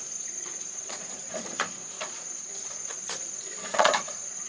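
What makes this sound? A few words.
insects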